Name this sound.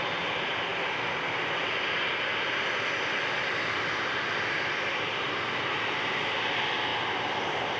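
jet airliner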